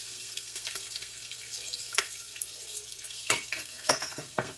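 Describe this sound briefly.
Bacon sizzling and crackling as it pan-sears in a Ninja Foodi PossibleCooker Pro.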